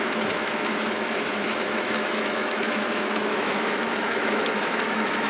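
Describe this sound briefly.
HO-scale model trains running on the layout's track: the small electric motors whir steadily and the wheels click over the rails.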